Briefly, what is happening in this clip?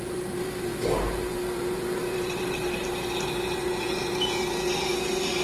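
Haas ST30 CNC lathe turning a part.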